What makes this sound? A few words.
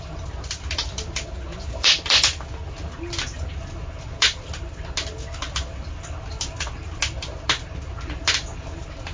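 wood fire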